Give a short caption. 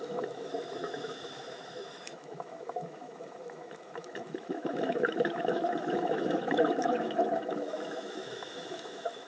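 Scuba diver's regulator breathing heard underwater.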